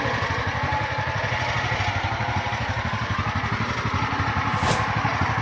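Small engine of a two-wheel walking tractor (power tiller) running steadily as it is driven along a path, a fast, even chugging.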